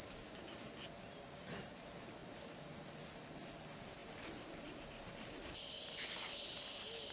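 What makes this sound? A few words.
insects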